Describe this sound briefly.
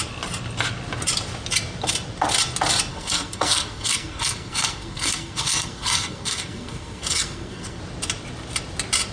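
Irregular small clicks and scrapes of a hand tool against the thin tin body of a toy car as two-part epoxy filler is spread into a dent.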